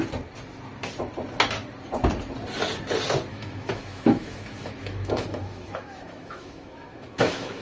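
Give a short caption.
Scattered, irregular knocks, taps and clatter of a wall shelf and the things on it being handled and shifted, with a dozen or so sharp hits, some louder than others.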